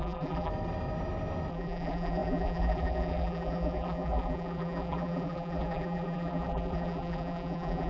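Bell 206 JetRanger helicopter heard from inside its cockpit in flight: the turbine engine's steady high whine over dense low rotor and engine noise.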